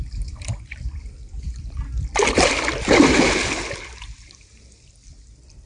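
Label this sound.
fish splashing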